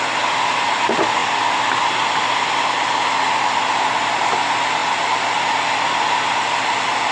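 Steady whooshing background noise with an even hum, like a running blower; a faint click about half a second in.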